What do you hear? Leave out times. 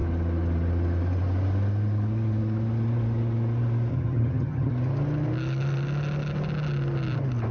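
Off-road 4x4's engine pulling the vehicle along a dirt track, loud and steady.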